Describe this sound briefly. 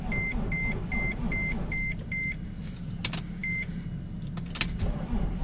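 Mercedes-Benz E320 CDI diesel being cranked by its starter at −26 °C without starting: a low steady hum.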